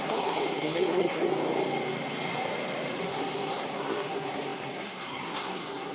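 Steady drone of a motor vehicle running, with slowly shifting engine tones and a small click near the end.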